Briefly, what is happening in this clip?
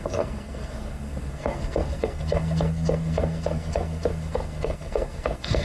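Chef's knife chopping cucumber into small dice on a wooden cutting board.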